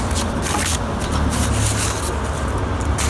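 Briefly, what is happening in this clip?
Dry newspaper record sleeves rustling and flapping as a stack of 45 rpm singles is flipped through by hand, with scattered crisp paper clicks.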